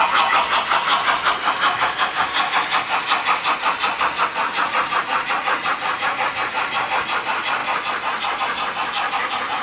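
H0-scale model steam locomotive running with a freight train, making a fast, even pulsing sound several beats a second that grows gradually fainter as the train moves away.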